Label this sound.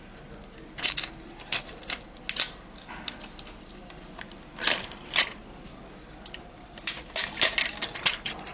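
plastic film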